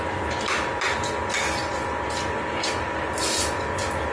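Spoons and plates clinking during a meal: a few sharp clicks in the first two seconds and a short hiss about three and a half seconds in, over a steady background hum.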